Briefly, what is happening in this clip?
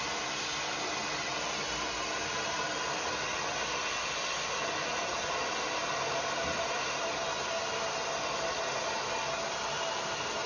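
Handheld hair dryer running steadily on high, blowing onto a section of hair wound on a round brush.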